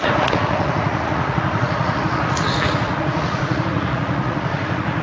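A motor vehicle's engine running steadily, with a fast, even low throb.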